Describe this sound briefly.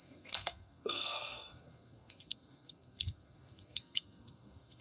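An insect trilling steadily in one high tone, with a few scattered sharp clicks and knocks.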